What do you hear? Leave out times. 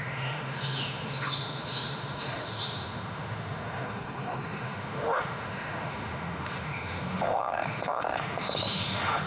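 Birds calling.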